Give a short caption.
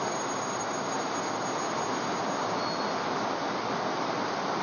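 Heavy rain pouring down steadily as a KRL electric commuter train runs past the platform.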